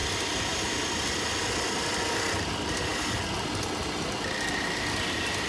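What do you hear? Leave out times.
Powered wood lathe running while a flat chisel cuts a spinning wooden leg: steady, loud motor noise mixed with the scraping hiss of the blade shaving wood.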